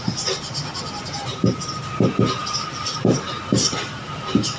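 Marker pen writing on a whiteboard: faint, scattered light taps and scratchy squeaks as letters are stroked out.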